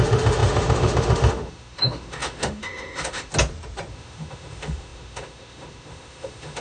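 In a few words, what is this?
sewing machine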